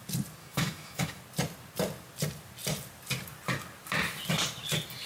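Wooden spatula chopping and mashing raw lean ground beef in a cold nonstick frying pan: faint, soft taps about two or three a second, with no sizzle because the burner is not yet on.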